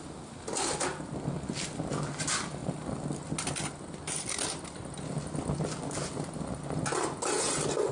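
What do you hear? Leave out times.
Oga binchotan sawdust-briquette charcoal catching in a chimney over an alcohol stove.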